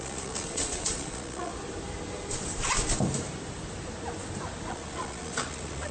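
Hens giving a few soft, short clucks, with a brief burst of knocking and rustling about two and a half seconds in.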